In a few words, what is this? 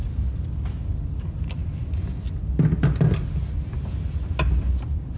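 ratchet wrench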